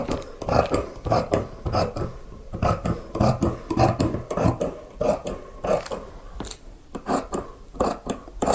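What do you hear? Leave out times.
Large dressmaker's shears cutting through knit jersey fabric on a wooden table, a continuous run of short snips and clicks with an occasional louder click.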